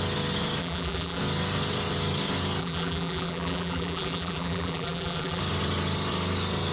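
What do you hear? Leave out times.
Outrigger bangka boat's engine running steadily as the boat cruises.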